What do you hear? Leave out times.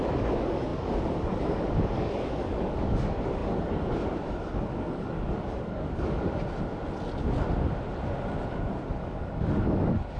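Steady rumble of a busy city street beside railway tracks, with a faint steady high whine running through it.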